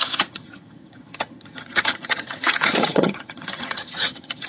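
Packing material inside a cardboard shipping box being rustled and torn by hand as the contents are pulled out. It comes in short, irregular bursts, with a pause of about a second and a half early on before the rustling resumes.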